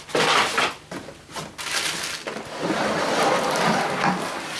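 Clear plastic wrapping crinkling and cardboard rubbing as a bagged vacuum cleaner is lifted out of its box: a short burst of rustling about half a second in, then a longer stretch of rustling and scraping, with a sharp knock about four seconds in.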